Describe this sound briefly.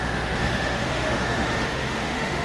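Diesel-hydraulic narrow-gauge locomotive (MÁV Mk48) running.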